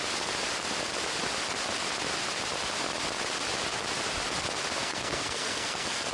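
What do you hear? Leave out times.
Steady heavy rain falling on rainforest foliage: an even hiss dotted with many separate drop strikes.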